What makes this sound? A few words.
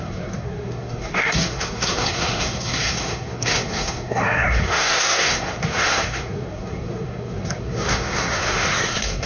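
cardboard box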